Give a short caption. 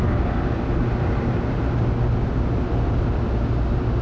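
Large Engineered Air make-up air unit running: a steady rush of its condenser fans and compressors over a constant low electrical hum. The last condenser fan has been started by hand at its contactor and is running properly.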